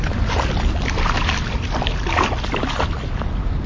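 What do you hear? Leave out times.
Wind buffeting the microphone over water lapping and splashing around a kayak.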